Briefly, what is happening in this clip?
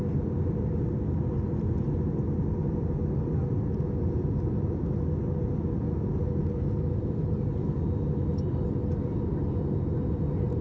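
Jet airliner cabin noise in flight: a loud, steady roar of engines and rushing air with a low hum.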